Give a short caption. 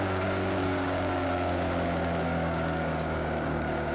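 RPS Hawk 250's single-cylinder engine, breathing through a Keihin PWK30 carburettor and a de-catted CRF230 exhaust, running steadily at cruising speed under heavy wind noise on the handlebar-mounted camera.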